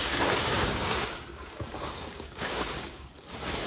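White tissue paper and plastic wrapping crinkling and rustling as a handbag is pulled out of them, in two bouts, the louder one in the first second or so.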